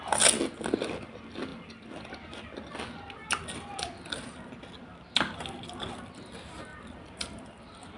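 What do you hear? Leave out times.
A woman eating pani puri, heard up close.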